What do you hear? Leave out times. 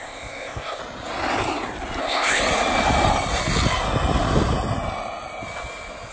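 Traxxas Rustler RC truck driving on loose dirt: its motor and drivetrain whine, rising and falling in pitch with the throttle, over the rumble of the tyres.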